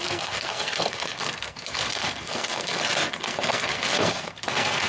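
Plastic packaging bag crinkling and rustling as it is handled and opened, in a run of irregular crackles, with one sharper, louder crackle about four seconds in.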